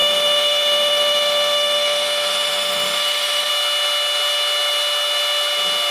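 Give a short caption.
CNC router spindle running steadily and milling florist foam, giving a high multi-tone whine. A lower hum starts and stops several times.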